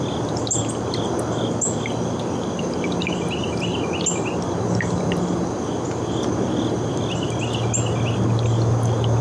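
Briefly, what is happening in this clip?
Squirrel chewing and cracking seeds and peanut shells.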